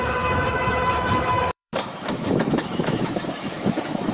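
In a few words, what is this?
train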